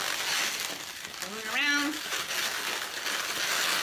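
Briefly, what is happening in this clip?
Inflated latex twisting balloons rubbing and creaking against each other as one is wrapped round and round a balloon sculpture's body to thicken it. There is a steady crinkly rubbing throughout.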